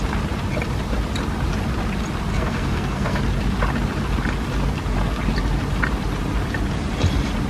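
Rain pattering on a car's roof and windows, heard from inside the cabin: a steady soft hiss with scattered light ticks of drops.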